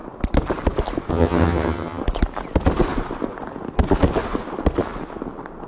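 Fireworks firing in quick succession: rapid sharp bangs and crackling, in clusters about every second, with the loudest bang near the end.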